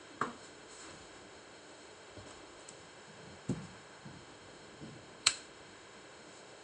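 Handling noise: a few short knocks and clicks over a faint steady hiss, the loudest a sharp click about five and a half seconds in.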